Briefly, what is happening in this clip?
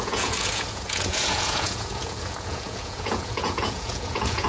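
Hot pot broth bubbling in a wok over an open fire, with scattered irregular crackles and pops.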